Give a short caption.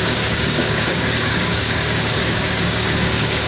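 Handheld shower running steadily, spraying water into a bathtub and over a small dog being rinsed: an even, unbroken hiss of falling water.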